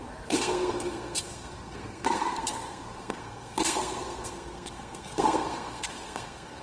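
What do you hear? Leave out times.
Tennis rally.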